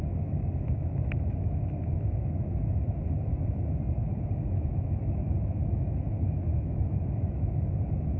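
Steady engine and airflow rumble inside the cabin of a Boeing 747-400 climbing out after takeoff, heard from a window seat by the wing. A single short knock sounds near the end.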